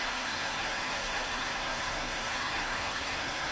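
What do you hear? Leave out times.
Heat gun running on its high setting: a steady rush of blown air with a faint steady hum. It is blowing hot air onto a solder-seal heat-shrink wire connector to melt its solder ring.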